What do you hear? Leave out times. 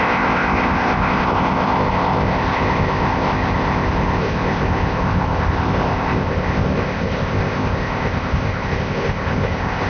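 Steady road and tyre noise with engine hum, heard from inside the cabin of a car cruising at highway speed.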